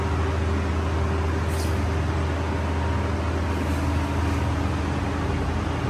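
Makita BS001G 40Vmax cordless belt sander running steadily, a continuous motor-and-belt drone with a strong low hum.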